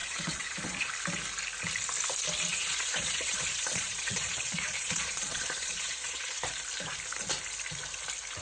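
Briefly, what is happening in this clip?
Eggs frying in plenty of hot oil in a non-stick pan: a steady sizzle with scattered crackles and pops. A slotted spatula works in the pan, scooping the hot oil over the eggs to baste them.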